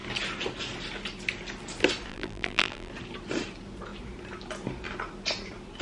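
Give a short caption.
Irregular clicks and crackles of boiled head-on shrimp shells being peeled by hand.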